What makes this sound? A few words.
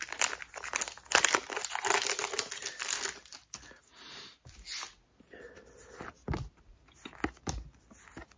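booster pack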